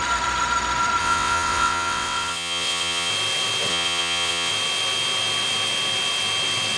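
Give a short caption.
Metal lathe running with a steady whine as a small steel shaft spins in the chuck.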